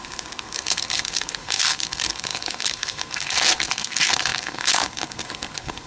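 Foil hockey card pack being torn open by hand, the wrapper crinkling and crackling in a string of short rustles, loudest about one and a half, three and a half and four and a half seconds in.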